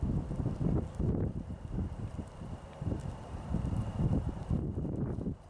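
Irregular low rumbling and bumping on the camera's microphone, with a faint steady high whine underneath.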